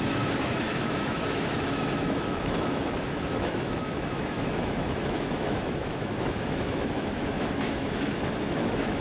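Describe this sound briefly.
Passenger train running along the track through a rock tunnel, heard from an open carriage window: a loud, steady rumble of wheels on rails.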